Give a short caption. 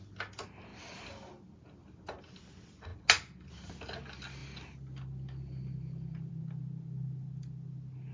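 Small clicks and snaps from a scale model Chevrolet Corvette C8 as its doors and rear engine cover are worked by hand.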